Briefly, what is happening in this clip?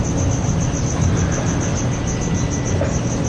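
A faint, steady, high-pitched trill of rapid, even pulses over low room noise.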